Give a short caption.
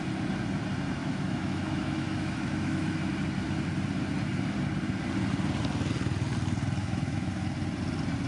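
Heavy diesel construction machines running steadily.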